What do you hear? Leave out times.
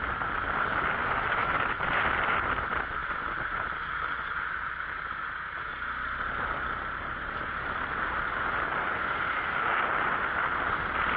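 A car driving along.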